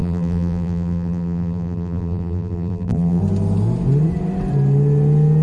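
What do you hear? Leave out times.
Mazda RX-8's twin-rotor rotary engine heard from inside the cabin while driving.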